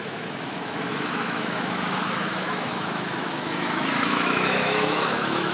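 A motor vehicle's engine running nearby, getting louder about three and a half seconds in.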